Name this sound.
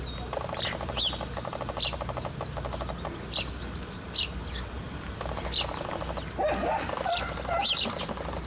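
dog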